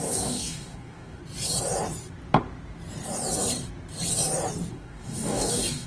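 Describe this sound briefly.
Chef knife blade being stroked back and forth on the 1000-grit side of a Suehiro SKG-27 combo waterstone, held at a set angle by a clamp-on guide: a rasping scrape with each stroke, about six strokes.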